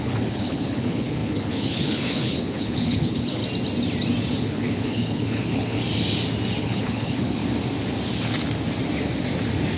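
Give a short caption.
Outdoor ambience.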